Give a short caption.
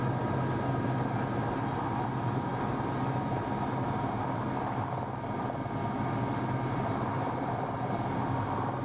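Steady helicopter noise heard from inside a helicopter cabin on the pad: a constant turbine whine with high steady tones over rotor and engine noise.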